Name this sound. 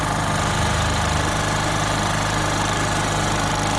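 generator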